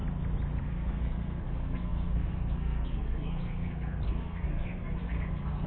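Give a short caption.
Wind buffeting the microphone in a steady low rumble.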